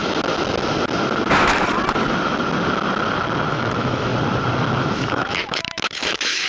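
Heavy wind and road noise on a motorcycle rider's on-board camera, with a loud bang about one and a half seconds in. Around five and a half seconds in comes a quick cluster of knocks and scrapes as the motorcycle goes down in a crash.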